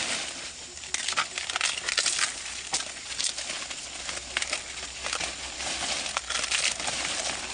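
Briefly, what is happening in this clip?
Dry leaves and plant stalks rustling and crackling in quick, irregular strokes as vegetation is handled by hand.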